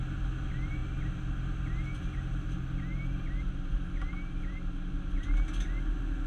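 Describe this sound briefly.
Fire tanker truck driving at road speed, its engine and tyre noise heard inside the cab as a steady rumble.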